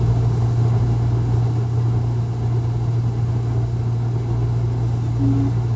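A steady low hum with a faint hiss over it; no distinct handling sounds stand out.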